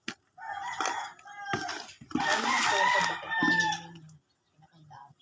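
A rooster crowing: long pitched calls starting about half a second in, loudest in the middle and ending over a second before the end.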